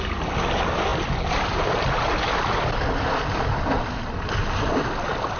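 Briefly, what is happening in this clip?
Feet splashing repeatedly through shallow river water as a person wades and runs, over a steady rush of wind noise.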